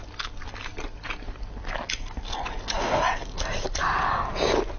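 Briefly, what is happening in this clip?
Close-miked eating sounds: a person biting and chewing pieces of spicy hot-pot food.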